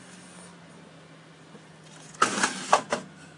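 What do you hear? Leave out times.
A clear plastic storage drawer of chatterbait lure heads being handled.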